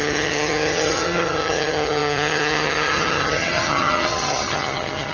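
Snowmobile engine running at high, held revs while pulling through deep powder, its pitch wavering and dipping briefly about four seconds in.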